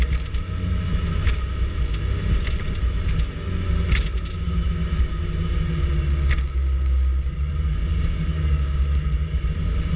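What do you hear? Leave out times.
Vespa GTS 300 ie scooter's single-cylinder four-stroke engine running under way, its pitch rising and falling with the throttle over a strong low rumble.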